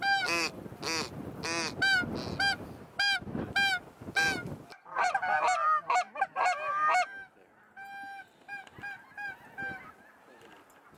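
A goose call blown by a boy in quick, regular honks for about five seconds. A dense stretch of overlapping goose honking follows, then fainter, scattered honks that die away.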